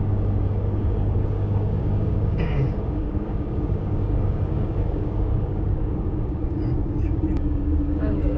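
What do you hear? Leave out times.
Steady low drone of road and engine noise inside a moving car's cabin.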